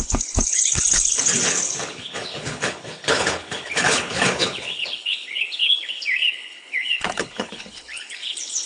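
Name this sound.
birds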